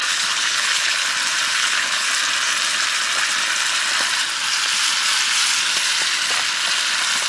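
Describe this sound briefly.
Frog meat, onion and chili cooking in sauce in a metal pan over a wood fire, giving a steady high sizzle. A few sharp pops stand out from it.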